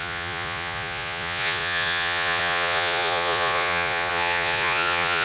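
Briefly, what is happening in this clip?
Electric drive motor and gears of an RC scale crawler truck whining, the pitch wavering up and down with the throttle, over water splashing as it drives through a muddy puddle.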